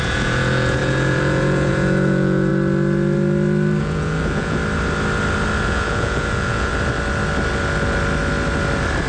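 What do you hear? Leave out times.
Kawasaki Z650 parallel-twin engine running under way.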